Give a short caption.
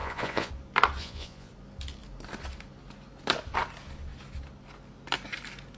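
White plastic packaging inserts and small boxes being handled and squeezed on a desk, with irregular clicks, taps and rustles.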